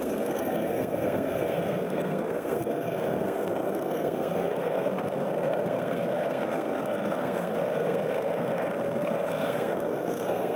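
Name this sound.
bicycle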